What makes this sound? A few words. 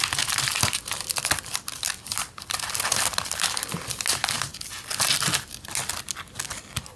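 cellophane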